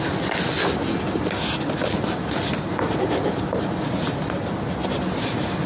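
Ballpoint pen writing on a sheet of paper: a string of short scratches and taps, the sharpest about three seconds in, with fainter strokes after that.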